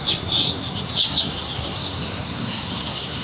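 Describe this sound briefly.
Small birds chirping, with many short high calls and a few rapid trills coming and going, over a steady low background hiss.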